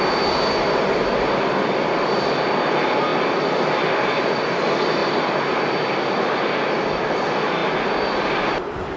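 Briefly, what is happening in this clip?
Business jet's turbofan engines running on the runway.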